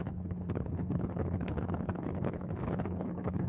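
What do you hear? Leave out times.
Speedboat engine running at a steady cruising pitch while the boat moves fast over the water, with wind rushing over the microphone and frequent short buffets.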